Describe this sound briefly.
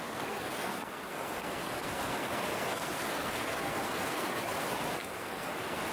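Rain-swollen river water rushing over a shallow riffle, with brief splashes as a hooked steelhead thrashes at the surface.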